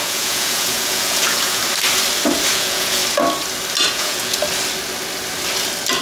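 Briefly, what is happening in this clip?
Chicken pieces sizzling in a skillet while tongs stir them, clicking and scraping against the pan now and then.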